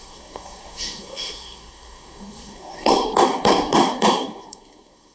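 Hammer striking a hollow leather hole punch five times in quick succession, about three blows a second, driving a hole through a leather strap.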